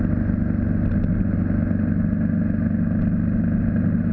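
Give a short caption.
Single-cylinder engine of a BMW G650GS motorcycle running steadily at cruising speed, heard from the onboard camera.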